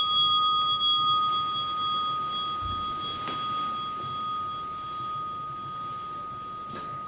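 A meditation bell struck once, ringing on and slowly fading, marking the end of the sitting. There is a soft low thump about two and a half seconds in.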